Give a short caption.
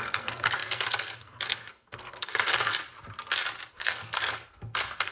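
River pebbles clattering and clacking against one another and the mold as they are dropped and shuffled into place by hand.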